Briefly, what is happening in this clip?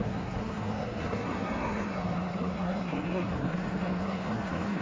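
Many people talking at once over running vehicle engines and road traffic.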